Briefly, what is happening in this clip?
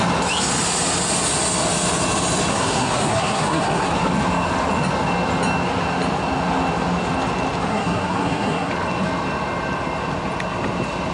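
Union Pacific freight train rolling slowly past: steel wheels clattering over the rail joints.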